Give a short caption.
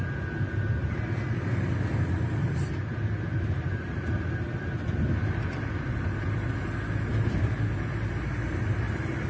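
Scania K380 coach's rear-mounted DC12 06 inline-six diesel (380 hp) running steadily, its sound mostly a low rumble.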